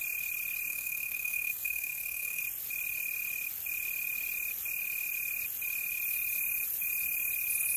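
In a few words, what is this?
cricket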